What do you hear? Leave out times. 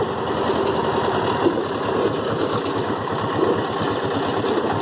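HMT 2522 tractor's diesel engine running at a steady, even speed, heard close up from the driver's seat as the tractor drives along.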